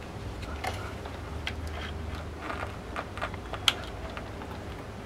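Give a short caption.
Scattered light metallic clicks and ticks as a motorcycle engine's side cover is pried and worked loose from the crankcase.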